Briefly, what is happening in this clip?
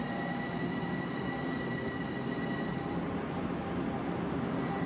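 Long Island Rail Road electric multiple-unit train moving through an underground station: a high motor whine glides up and down in pitch several times.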